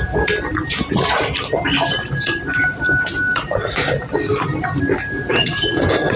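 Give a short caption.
Two people eating rice and chicken curry by hand: faint chewing and mouth sounds with many small scattered clicks.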